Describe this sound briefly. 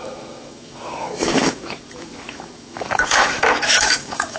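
Close-up eating sounds: chewing and crunching.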